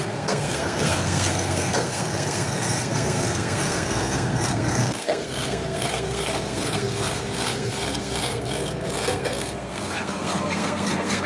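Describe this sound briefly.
Manual chain hoist being hauled hand over hand: the steel hand chain rattles and scrapes through the block.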